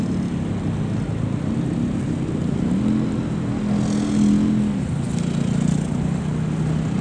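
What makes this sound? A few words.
car engine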